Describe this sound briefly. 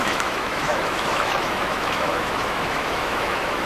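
River current rushing steadily around a wading angler.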